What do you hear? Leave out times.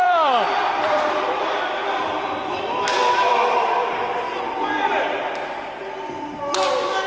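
A basketball bouncing on an indoor court, with sharp knocks and people's voices in a large gym.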